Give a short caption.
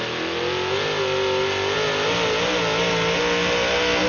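Supercharged engine of a modified 4x4 pulling truck under full throttle on a pull.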